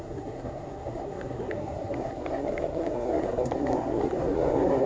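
Jeep Wrangler Rubicon's engine pulling under load as the Jeep crawls toward a birch log, tyres spinning in wet leaves and mud. The sound grows steadily louder throughout.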